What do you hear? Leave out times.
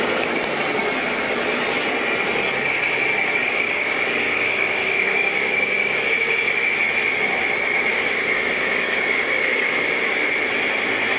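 Mercedes-Benz O-500 MA articulated bus running with a rough rumble, which the owner suspects comes from a holed exhaust.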